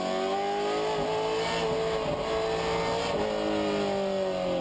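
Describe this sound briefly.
In-car sound of a 1960s Ford Mustang race car's engine at racing pace, its revs repeatedly climbing through the gears and falling back.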